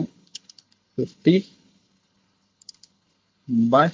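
A few light computer keyboard keystrokes, a short run about half a second in and a couple more near three seconds, between short bits of a man's voice.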